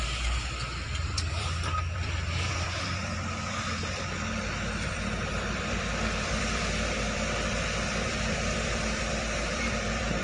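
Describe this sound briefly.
Truck's diesel engine heard from inside its own cab, running under load with road noise, its note rising and falling with the revs.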